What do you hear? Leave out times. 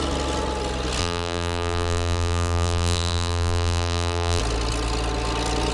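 Heavy engine of a large wheel loader working in snow.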